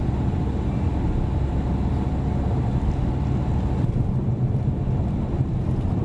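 Car travelling at motorway speed, heard from inside the cabin: a loud, steady rumble of tyre, road and engine noise.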